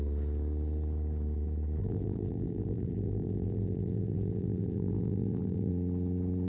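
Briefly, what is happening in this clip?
Motorcycle engine pulling along the highway. Its pitch climbs and drops sharply at each gear change, several times.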